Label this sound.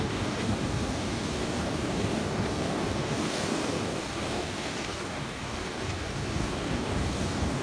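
waves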